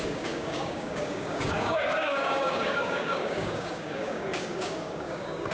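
Overlapping, indistinct voices echoing in a large sports hall, with one louder voice calling out for about a second and a half, starting about one and a half seconds in.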